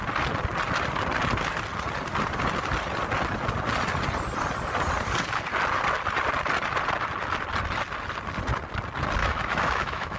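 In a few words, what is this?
wind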